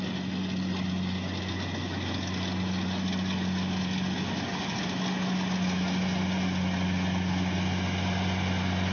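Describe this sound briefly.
Kubota DC-70 rice combine harvester running steadily while it cuts and threshes rice: a loud, even engine drone.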